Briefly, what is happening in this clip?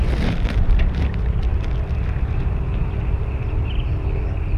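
A fishing rod cast with a spinning reel.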